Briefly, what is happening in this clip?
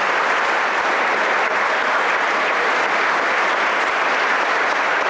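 Audience applauding: dense, steady clapping from many hands, loud and unbroken throughout.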